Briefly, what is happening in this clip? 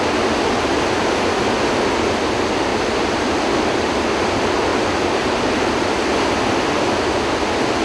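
Floodwater pouring out under the open spillway gates of a large dam and churning in the basin below: a loud, steady rush of water. It is a major flood release.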